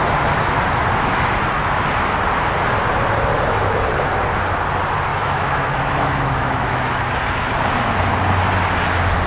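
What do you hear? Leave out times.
Southbound Interstate 15 freeway traffic passing close by at highway speed: a steady rush of tyre and engine noise, with low engine tones rising and falling as vehicles go past.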